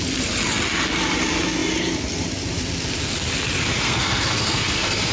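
A motor running with a steady whirring noise that grows louder about half a second in and then holds.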